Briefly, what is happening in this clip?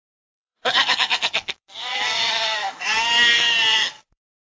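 Songbirds chirping and whistling, with three loud, fast buzzy trills among the calls.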